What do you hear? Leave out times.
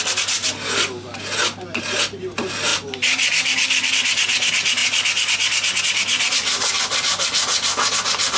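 Hand sanding a beech wooden spoon with 100-grit abrasive.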